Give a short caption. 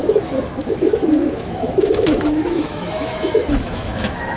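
Several excited male domestic pigeons cooing continuously, their overlapping coos rising and falling. Several short rustling bursts cut in.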